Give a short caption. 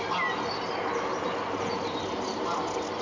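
Birds chirping and calling, short high notes scattered over a steady outdoor background.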